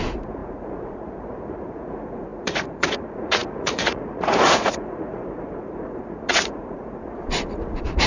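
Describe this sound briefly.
Small clicks, taps and scrapes of a little creature clambering along a barbed wire.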